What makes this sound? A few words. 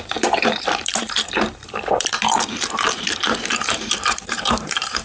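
chewing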